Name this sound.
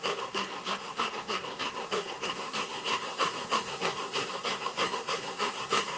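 dog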